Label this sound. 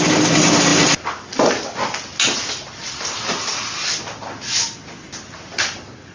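bandsaw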